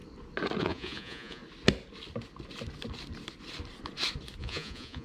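Plastic lid being fitted and screwed onto a glass jar: irregular rubbing and scraping handling noise, with one sharp click about one and a half seconds in.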